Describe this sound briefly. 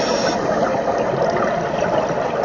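Underwater scuba diving sound.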